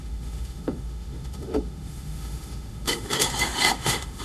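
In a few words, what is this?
ice cubes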